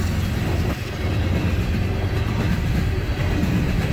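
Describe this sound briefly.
Empty coal hopper cars rolling past close by: a steady rumble and clatter of steel wheels on rail.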